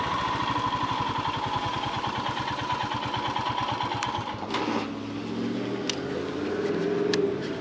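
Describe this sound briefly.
Royal Enfield Himalayan's single-cylinder engine running while riding.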